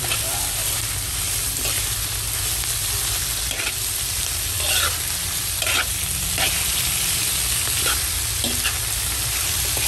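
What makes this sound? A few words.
frying food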